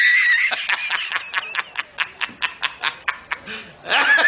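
A man laughing hard: a high-pitched held note, then a fast run of 'ha-ha' bursts at about seven a second, and another high-pitched laugh near the end.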